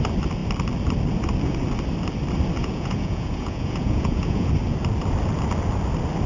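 Wind buffeting the microphone and tyre rumble on a concrete path as an ICE recumbent trike coasts downhill, with light irregular ticking and rattling from the trike.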